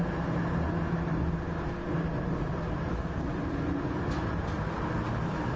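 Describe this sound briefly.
Tram heard from on board while running: a steady low hum of the motor with the rumble of wheels on the rails, mixed with passing street traffic.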